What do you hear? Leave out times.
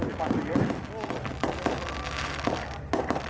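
Fireworks going off.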